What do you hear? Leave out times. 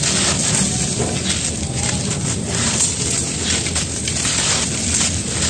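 Dry red dirt chunks crumbling and crunching in bare hands: a dense, gritty crackle of many small breaks with no pauses.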